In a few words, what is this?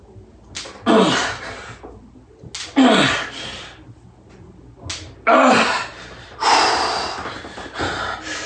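grunting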